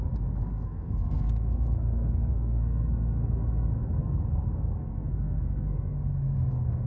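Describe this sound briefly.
Car engine and road noise heard from inside the cabin while driving: a steady low hum whose pitch drops and comes back a few times as the speed changes along the winding road.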